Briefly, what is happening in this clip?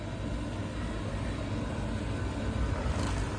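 Roborock S7 MaxV robot vacuum running, a steady whir of its suction fan and brushes on a tiled floor.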